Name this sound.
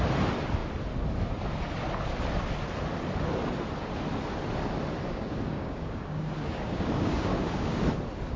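ocean waves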